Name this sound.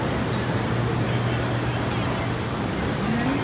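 traffic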